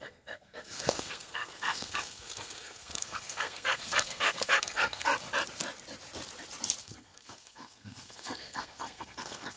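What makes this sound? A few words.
dog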